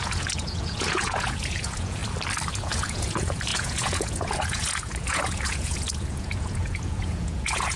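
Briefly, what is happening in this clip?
Hands splashing and squelching in shallow muddy water, in many short, irregular splashes over a low steady hum.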